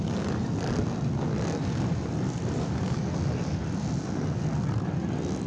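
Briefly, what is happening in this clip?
A procession of motorcycles riding past close by, several engines running at once with their pitch rising and falling as the bikes go by.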